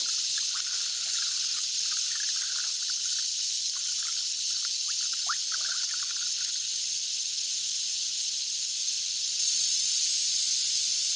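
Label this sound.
paddle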